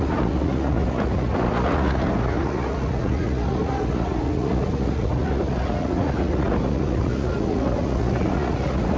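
Strong wind buffeting the microphone, a loud steady rumble, over ocean surf breaking on the shore.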